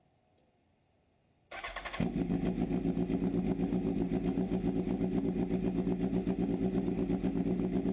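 A Honda CBR929RR's inline-four engine is started after an oil change: the starter cranks briefly, the engine catches about one and a half seconds in and settles into a steady idle. It is run for a few seconds to circulate the fresh oil and fill the new filter.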